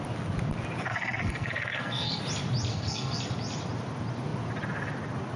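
Distant frogs croaking: a rattling, pulsed call about a second in and a shorter one right after it. A quick run of about five high, falling chirps follows, then only a faint steady background.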